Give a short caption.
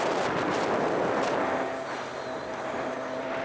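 Wind rushing over a helmet-mounted camera as a Honda CR125 two-stroke dirt bike rides along a gravel track.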